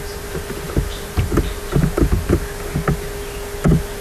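Irregular clicks of a computer keyboard and mouse while text is being typed and edited, the loudest near four seconds in, over a steady low hum.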